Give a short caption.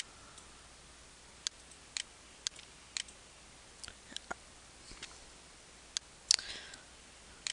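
Computer mouse clicking: a dozen or so sharp, single clicks spaced irregularly, with pauses between them.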